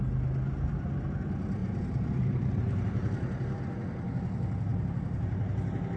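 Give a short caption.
Diesel engine of North Shore Railroad locomotive 446 running steadily as it passes, hauling a string of freight cars.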